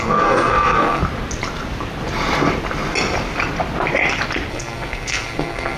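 Chewing a mouthful of penne in creamy béchamel sauce, wet mouth sounds with small scattered clicks.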